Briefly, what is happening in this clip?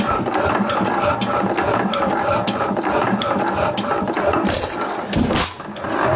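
1903 Fairbanks-Morse type N 5 hp single-cylinder hit-and-miss gasoline engine running, its flywheels turning with a continuous fast clatter of valve gear and moving parts.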